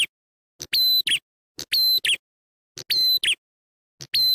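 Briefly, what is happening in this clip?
Looped lure recording (suara pikat) of a prinia's call.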